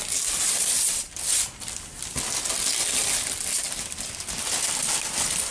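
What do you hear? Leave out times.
Christmas wrapping paper being ripped and crumpled by hand off a large cardboard box, in a series of irregular rustling tears.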